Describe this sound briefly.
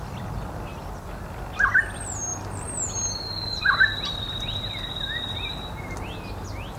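Wild birds calling.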